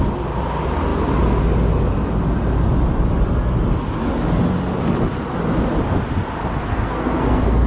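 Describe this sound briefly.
Road and traffic noise heard while riding an electric unicycle at night, with a heavy, uneven low rumble throughout.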